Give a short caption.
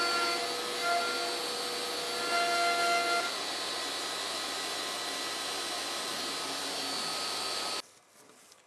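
CNC router (a DeWalt trim router on an X-Carve gantry) running at speed with its dust extraction, while a 90-degree V-bit carves lettering into a wooden nameplate blank.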